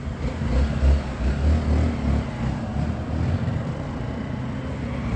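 Motorcycle engine running with a steady low rumble that swells and eases slightly.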